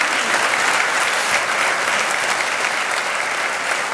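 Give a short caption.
A large seated audience applauding.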